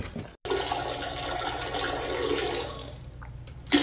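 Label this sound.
dog drinking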